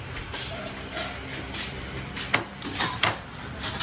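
A few sharp clicks and knocks of dishes and food being handled at a meal, over a steady background noise.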